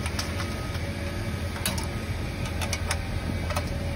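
A few light, sharp clicks over a faint low background hum, from the mill's sheet-metal lid and perforated steel sieve screens being handled. The mill itself is not running.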